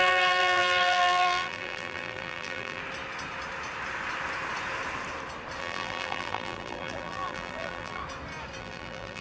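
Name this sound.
train horn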